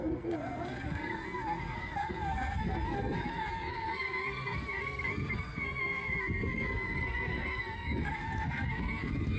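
Electric drive motor and gearbox of a 12-volt Yamaha Raptor 700R children's ride-on ATV whining as it drives along, the pitch wavering a little, over a low rumble.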